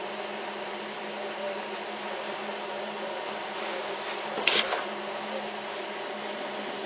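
Steady background hum with a constant low tone, and one sharp tap a little under four and a half seconds in.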